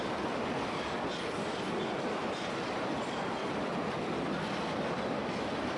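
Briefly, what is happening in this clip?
Norfolk Southern freight train's loaded flatcars rolling past close by: steady wheel-on-rail noise with clicking over the rail joints.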